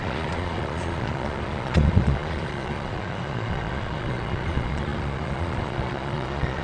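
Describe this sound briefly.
Virginia Railway Express bilevel passenger coaches rolling past on the rails with a steady rumble and wheel clatter. The sound slowly fades as the rear cab car draws away.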